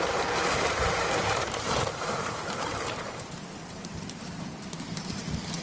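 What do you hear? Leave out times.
G scale model train running on its track: a steady motor whine and wheel rumble with a few sharp clicks.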